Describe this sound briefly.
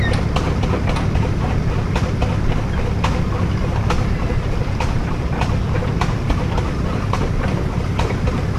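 Steam traction engine running as it creeps forward.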